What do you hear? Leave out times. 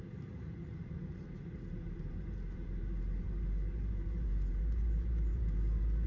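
Boeing 737-800 cabin noise heard from a window seat.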